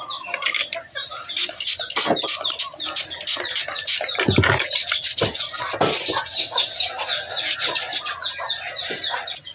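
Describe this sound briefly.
Hands tapping and rubbing on a plastic-covered tabletop: a run of sharp taps and clicks with soft rubbing between them.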